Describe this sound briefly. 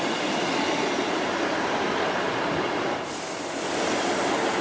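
Northern Class 158 diesel multiple unit running past the platform.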